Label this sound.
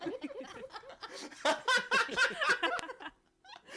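laughter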